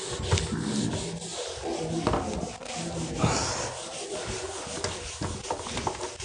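Someone writing by hand: faint, irregular scratching and rubbing strokes with small ticks.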